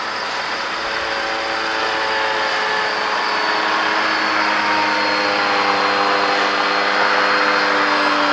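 Electric RC model RV-9 in flight: its electric motor and propeller give a whining hum of several tones over a hiss, slowly sliding down in pitch and growing louder as the plane comes closer.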